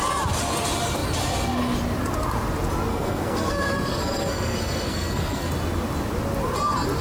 the last day of the season at the public swimming pool.
recorded aug 31st, 2008.
Saint Gallen, Switzerland